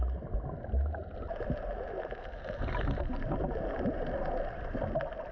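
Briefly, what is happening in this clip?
Muffled rushing and bubbling water heard through a GoPro's microphone underwater while snorkelling.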